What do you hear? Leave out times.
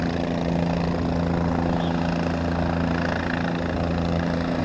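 Single-rotor turbine helicopter coming in to land: a steady rotor beat and engine hum.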